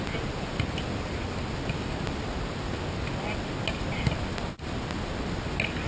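Two sharp slaps of a hand striking a beach volleyball, a faint one about four seconds in and a louder one near the end, over near-silent background hiss.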